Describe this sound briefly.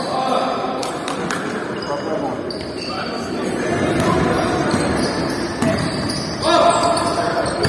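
Basketball game in a large sports hall: a ball bouncing on the wooden court.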